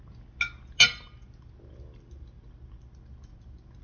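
Metal fork set down on a ceramic plate: two sharp clinks, the second louder and ringing briefly, then only faint small clicks.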